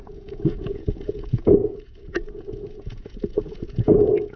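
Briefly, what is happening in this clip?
Underwater sound as picked up by a camera below the surface: a steady low hum with many scattered sharp clicks and crackles, and gurgling water movement.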